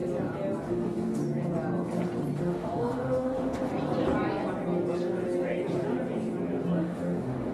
Lomas Blvd NE, Albuquerque, NM, USA - Humble Coffee - The Rush
Recorded with Tascam DR-40.